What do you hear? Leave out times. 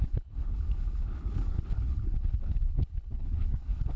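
Muffled low rumble of water moving against an underwater camera, with a few scattered faint clicks.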